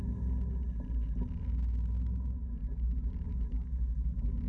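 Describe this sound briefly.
Can-Am Outlander 650 ATV's Rotax V-twin engine running steadily as the quad is ridden through tall grass, heavy and low, with a thin steady whine above it.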